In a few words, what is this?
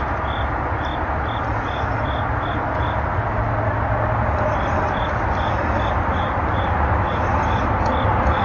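cricket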